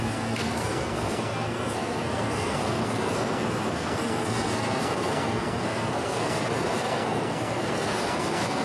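New York City subway train running through an underground station: a loud, steady rumble and rattle of steel wheels on rail, growing slightly louder.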